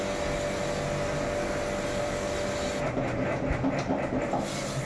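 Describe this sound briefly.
Electric pressure-washer pump running steadily, with the hiss of its water jet spraying into the split AC indoor unit's coil and blower.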